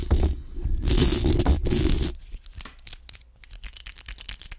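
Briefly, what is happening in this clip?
Fingers and long nails scratching and rubbing directly on a Blue Yeti microphone's metal mesh grille, a dense scraping with heavy low rumble.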